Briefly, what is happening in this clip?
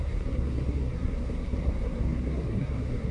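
Motorcycle engine running steadily at road speed, heard from the bike with a low wind rumble.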